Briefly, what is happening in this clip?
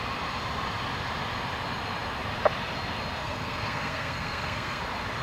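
Steady aircraft engine noise at an airfield.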